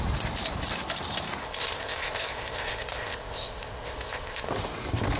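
Quick metallic clicks and clinks of a spanner on the oil sump drain plug as the plug is worked loose, with a few dull knocks near the end.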